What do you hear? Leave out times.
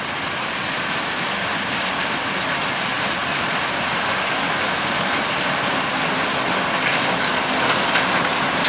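A small-square-bale outfit at work: a Fendt 720 Vario tractor running a Kayhan Ertugrul KE520 baler with a Bale Baron 4245T accumulator behind it. It makes a steady mechanical clatter with scattered knocks.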